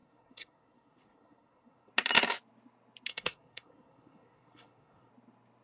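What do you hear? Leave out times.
Sharp metallic clicks and clinks of a brass Master Lock No. 150 padlock being worked with its key and shackle.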